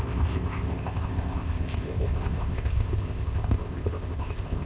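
Steady low rumble of a boat under way at sea, its engine and wind on the open water, with a short sharp knock near the end.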